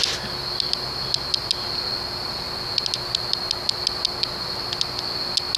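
Broan (CEC) 42-inch ceiling fan with a cast-iron motor running quietly in reverse, its bearings free of hiss or grind: a faint steady hum under light, irregular ticks. A steady high-pitched trill runs throughout.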